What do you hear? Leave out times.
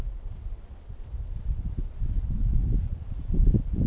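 Field insects trilling steadily in a fast pulsing chirr, with a thin high whine above it.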